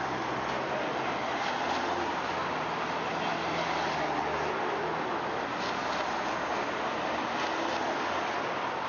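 Cycling team support cars passing one after another at low speed, engines running, with steady noise from a roadside crowd.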